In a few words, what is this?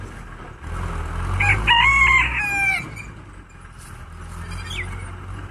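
rooster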